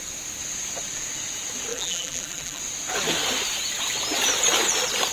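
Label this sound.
water splash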